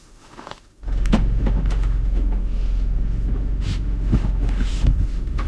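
Corded electric fillet knife running with a steady motor hum while fish are filleted. The hum starts abruptly about half a second in.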